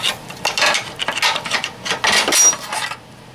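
Irregular metal-on-metal clinking and scraping of hand tools and the loosened bolt against the rear upper control arm's bushing mount as the arm is worked free, dying down near the end.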